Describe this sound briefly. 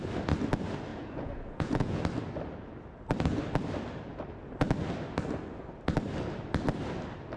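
Fireworks display.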